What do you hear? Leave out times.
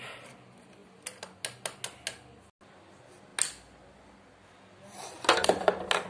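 LEGO plastic bricks being handled, snapped together and set down on a wooden desk, giving sharp clicks and taps.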